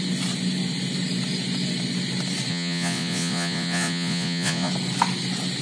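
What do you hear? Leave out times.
Steady low hiss and hum of background noise.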